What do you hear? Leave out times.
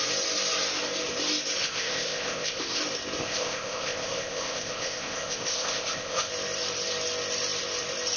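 Starq W3A electric pressure washer running steadily: a constant hum from its motor and pump together with the hiss of the high-pressure water jet.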